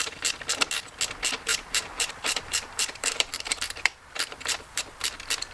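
Small ratcheting wrench clicking rapidly and irregularly, several clicks a second, as it turns a bolt into a stiff friction nut.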